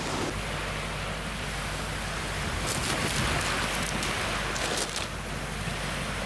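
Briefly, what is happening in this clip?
Small waves of the Volga washing onto a pebble beach, with wind across the shore.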